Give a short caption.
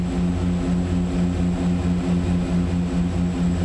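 Cockpit drone of a de Havilland Canada DHC-6 Twin Otter seaplane's twin turboprop engines and propellers in flight.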